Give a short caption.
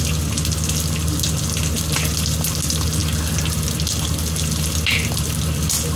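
Bacon frying in a pan: a steady sizzle of hot fat with scattered sharp pops.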